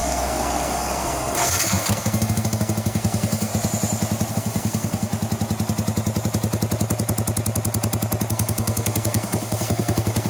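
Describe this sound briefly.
Yamaha R15 V3's single-cylinder engine idling through a Daytona short stainless full-system exhaust with no dB killer.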